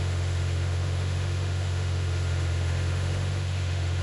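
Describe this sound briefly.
Straight-piped Farmall Super M's four-cylinder engine running hard under load while the sawmill it drives cuts through a log.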